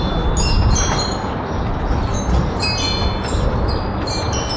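Wind chimes tinkling, several high ringing notes at different pitches struck irregularly and overlapping, over a steady low background noise.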